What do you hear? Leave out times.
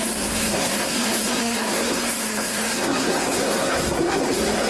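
Electric pressure washer running steadily, its motor and pump humming under the hiss of the water jet spraying plastic door panels.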